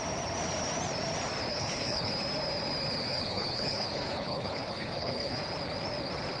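A car driving: steady road and engine noise, with a faint high whine over it that wavers slightly in pitch.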